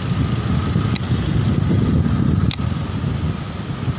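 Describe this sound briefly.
Wind buffeting the microphone of a camera carried on a moving bicycle.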